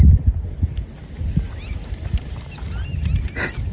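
A short low rumble right at the start, then faint scattered bird chirps over the open-air background of a pond.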